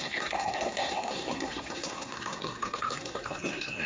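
Water poured from a plastic bottle into a glass tumbler, a continuous splashing pour.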